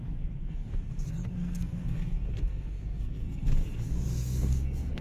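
Car driving along, a steady low engine and road rumble heard from inside the cabin, with a short knock about three and a half seconds in.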